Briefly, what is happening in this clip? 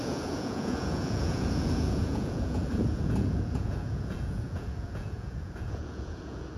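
JR Freight EH200 electric locomotive moving past at low speed during shunting, its wheels running over the rails and points.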